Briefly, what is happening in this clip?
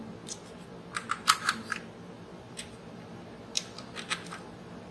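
Scattered small clicks, taps and light scrapes of plastic and diecast parts as hands handle a 1:12 scale diecast motorcycle model and pose a jointed figure on it.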